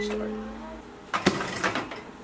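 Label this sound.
oven rack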